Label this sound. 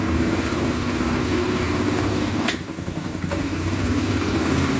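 motorcycle engine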